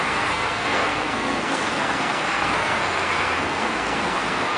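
Steady rushing noise of water and wind from the simulated rough weather in an indoor sea-survival training pool.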